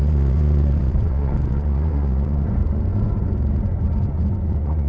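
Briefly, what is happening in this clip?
CF Moto side-by-side's engine running as it drives along a trail.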